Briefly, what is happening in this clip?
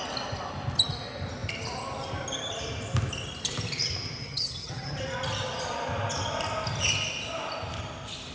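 A basketball bouncing repeatedly on an indoor court under players' and onlookers' voices, which echo in the hall.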